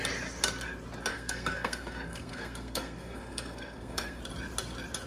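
A spoon stirring milk tea in a glass pitcher, clinking lightly and irregularly against the glass.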